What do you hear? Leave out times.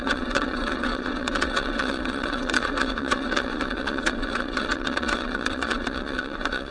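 Steady wind rush and bicycle tyre noise on asphalt, picked up by a bike-mounted camera's microphone, with many small rattling clicks.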